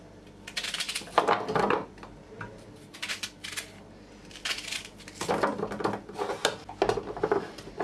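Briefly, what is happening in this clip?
Kitchen handling clatter: vegetable pieces knocking into a glass mini chopper bowl.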